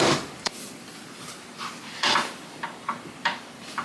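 A stack of paper sheets knocked edge-down on a tabletop to square them up: a dull knock at the start, a sharp click, another knock about two seconds in, then several light taps as the sheets are patted even.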